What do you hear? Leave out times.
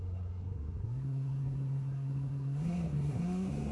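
383 stroker small-block Chevy V8 with Vortec heads and a mild cam, heard from inside the cab while accelerating.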